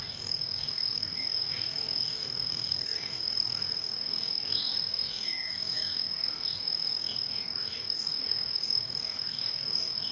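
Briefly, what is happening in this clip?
Insects singing at dusk.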